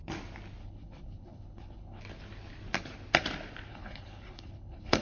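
Sharp cracks of guardsmen's parade-ground drill: a strong crack about three seconds in, the loudest a moment later, and another near the end, over a low steady background.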